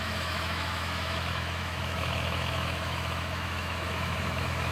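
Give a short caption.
Solis Yanmar 50 hp tractor's diesel engine running steadily under load while working a PTO-driven cutter through sugarcane trash.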